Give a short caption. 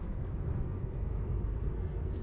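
Heavy truck's diesel engine and road rumble heard from inside the cab while driving, with a few scattered knocks and rattles.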